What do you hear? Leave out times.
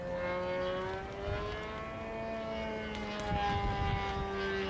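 Radio-controlled model airplane's motor and propeller droning in flight.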